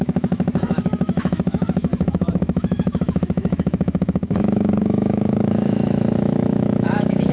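Motor scooter engine running very close, first idling with an even beat of about ten pulses a second, then about halfway through rising to a steadier, smoother note as the throttle is opened.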